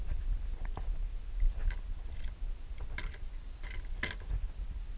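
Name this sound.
toy quadcopter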